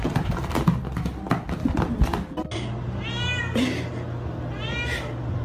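A quick run of scuffling and knocks, then a domestic cat meowing twice, each meow rising and then falling in pitch, about a second and a half apart.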